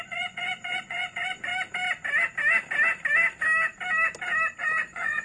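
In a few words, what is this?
fowl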